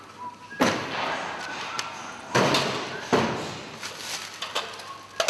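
Wheelie bins and aluminium stepladders being set down and shifted: three heavy thuds spread over the first few seconds, each dying away slowly in the hall's echo, then a quick run of sharper knocks near the end.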